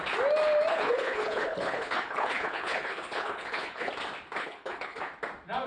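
Small audience applauding, with a voice calling out over the clapping early on; the applause peaks about half a second in and then gradually thins.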